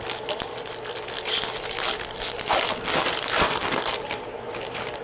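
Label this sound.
pack wrapper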